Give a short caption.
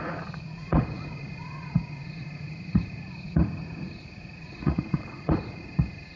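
Aerial fireworks shells bursting: a string of sharp bangs at irregular intervals, about two dozen, some coming in quick clusters of two to four. Under them runs a steady high chirring of night insects.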